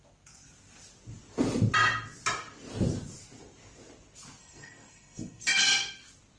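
Plates and cutlery clinking and knocking on a dining table as a plate is slid across and food is picked up with a fork: a few separate clatters, loudest about a third of the way in and again near the end.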